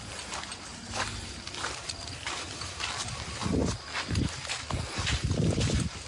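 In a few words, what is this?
wind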